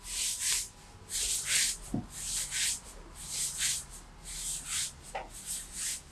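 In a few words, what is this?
massage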